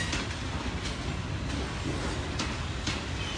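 A passenger train rolling slowly through the station, with a steady low rumble and irregular sharp clacks from its wheels crossing rail joints.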